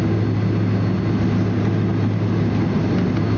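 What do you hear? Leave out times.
Steady cabin noise of a Boeing 767-300 airliner taxiing, its jet engines at idle: a deep even hum with a faint thin high whine over it.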